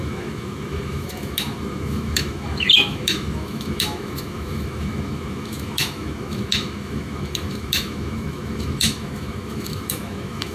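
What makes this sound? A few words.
pet bird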